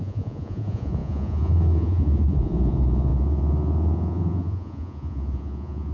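Early-2000s Subaru Impreza's turbocharged flat-four accelerating away, its note climbing for about three seconds, dipping at a gear change about four and a half seconds in, then climbing again as it moves off.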